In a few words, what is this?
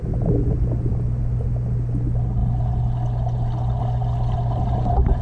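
pool water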